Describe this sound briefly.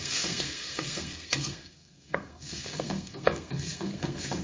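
Wooden spoon stirring and scraping diced potatoes and onion around a stainless steel pot, with frequent knocks of the spoon on the pot.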